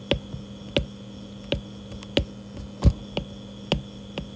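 Stylus tip tapping on a tablet's glass screen during handwriting: sharp, irregular hard clicks, about two a second, over a faint steady hum.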